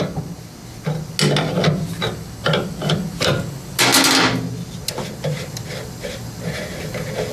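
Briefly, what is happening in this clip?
Hand tools and metal parts clicking and knocking during work on a snowblower.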